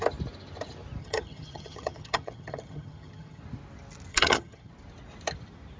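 Screwdriver clicking and tapping against a bolt and the sheet-metal headlight support, about five sharp metallic clicks spread over several seconds, the loudest a little under four and a half seconds in, over a low background rumble.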